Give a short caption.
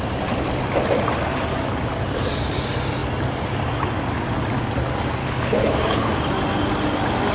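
Boat motor running steadily at low speed, a constant low hum under wind and water noise.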